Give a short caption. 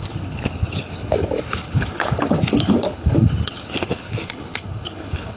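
A pointed metal bar picking and scraping at wet, muddy rock around an embedded stone: rapid sharp clicks and taps with wet squelching.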